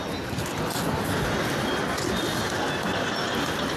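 Footsteps in flip-flops on dusty, gritty ground, a few soft scuffs about a second apart, over a steady low rumbling noise.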